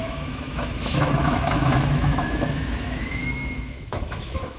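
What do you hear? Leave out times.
Rear-loading garbage truck running with a steady low engine rumble and a thin high whine that slowly rises and falls, with several sharp knocks of carts and yard waste being handled at the hopper.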